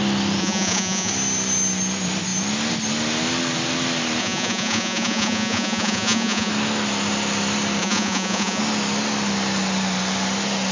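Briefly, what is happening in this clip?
International 5488 limited pro stock pulling tractor's turbocharged diesel engine running at full power under load as it drags the sled.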